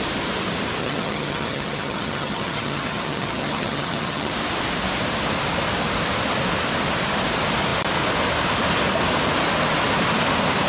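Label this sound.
river rapids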